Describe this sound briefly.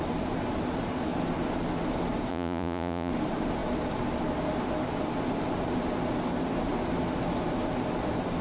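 Car driving steadily on an expressway: continuous road and tyre noise with a low engine hum, unchanging throughout.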